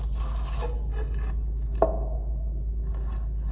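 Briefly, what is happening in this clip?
Chef's knife slitting serrano chiles lengthwise and scraping out their seeds and veins on a bamboo cutting board: soft scraping and rubbing.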